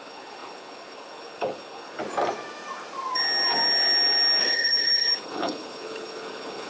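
Cordless drill-driver turning a screw in the plastic air-intake grille, a steady high whir for about two seconds that stops abruptly. A few clicks of handling the tool come before it and one after.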